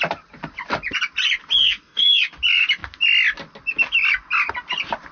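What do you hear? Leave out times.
Broiler meat chicks peeping over and over in short, high chirps while they are caught and piled into a carrier, with wing flaps and scattered knocks from the handling.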